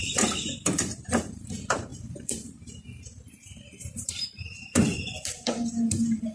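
Light clicks and taps from a gas hood strut's lower end being aligned and turned onto its mounting stud, several in the first two and a half seconds and a sharper knock about five seconds in.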